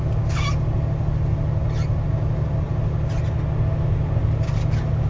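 Steady low rumble of engine and tyre noise inside a truck's cab cruising on a wet, snowy highway, with a few faint clicks about every second and a half.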